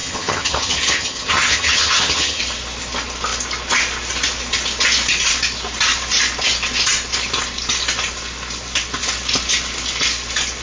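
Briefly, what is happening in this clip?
An egg frying in oil in a small square pan, a steady sizzle with irregular sharp crackles and spitting pops.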